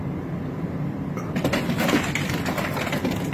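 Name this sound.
cat claws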